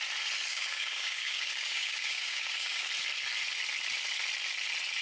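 Beef top round roast searing in hot lard in a pot: a steady sizzle of the fat frying around the meat as its sides are charred to a crust.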